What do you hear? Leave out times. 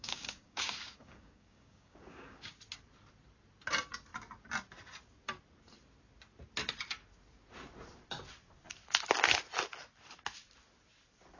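Plastic candy-kit packaging crinkling and tearing as it is opened by hand, with scattered crackles from the plastic tray and foil packets being handled.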